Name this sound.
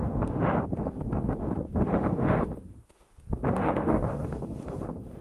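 footsteps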